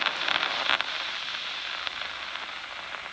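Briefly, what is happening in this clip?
Amplified nerve signal from a locust's nerve cord played through a loudspeaker.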